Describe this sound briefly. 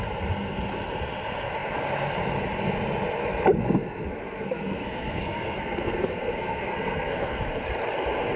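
Muffled underwater rush and gurgle of moving water and bubbles as snorkelers swim and kick their fins at the surface, heard as a steady, irregular noise.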